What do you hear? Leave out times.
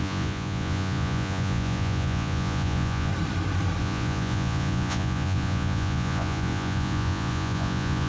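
Beef pieces sizzling as they brown in hot oil in a wok, stirred with a wooden spatula.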